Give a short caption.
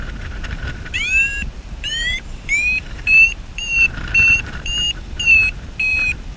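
Paragliding variometer beeping its climb tone.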